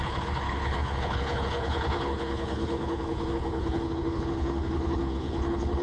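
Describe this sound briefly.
Yamaha snowmobile engine idling steadily in the cold, its exhaust steaming.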